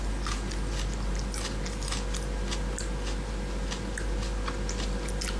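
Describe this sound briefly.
Raw carrot being chewed: scattered soft crunches and clicks, over a steady low hum.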